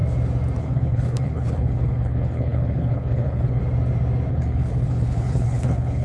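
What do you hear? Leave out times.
A steady low mechanical hum with light clicks and taps from handling plastic water tubing and fittings.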